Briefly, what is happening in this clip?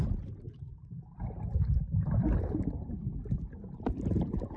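Muffled underwater churning and bubbling of seawater around a submerged camera, with repeated knocks and splashes as a body moves in the water.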